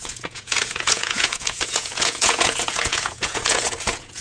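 Folded paper wrapping being pulled open and unfolded by hand, with continuous irregular crinkling and rustling.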